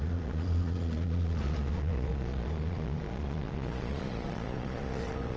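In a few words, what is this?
heat pump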